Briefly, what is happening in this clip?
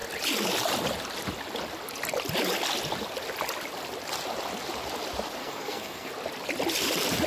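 Glacial mountain river rushing over rocks in a shallow riffle.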